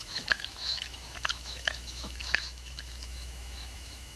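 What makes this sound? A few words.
dog chewing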